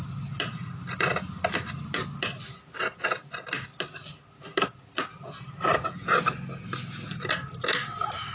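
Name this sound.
sewing machine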